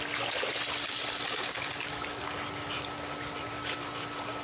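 Boxer dog climbing out of a swimming pool: about two seconds of splashing and water streaming off its coat, then only a steady low hum.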